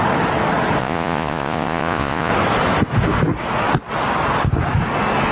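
Steady outdoor roar of distant jet aircraft and road traffic. About two and a half seconds in, wind starts buffeting the microphone, with low thumps and brief dropouts.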